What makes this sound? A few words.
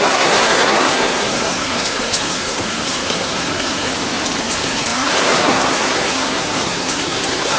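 rain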